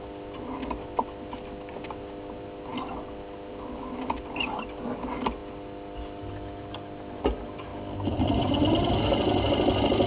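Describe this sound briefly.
Greenmaster GMD82-05-1B 1.5 hp treadmill DC motor running on the bench from a rectifier and speed control.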